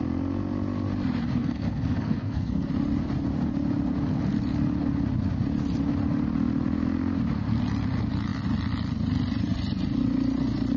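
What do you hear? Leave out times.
Dirt bike engine running under way, close up, its pitch rising and falling with the throttle.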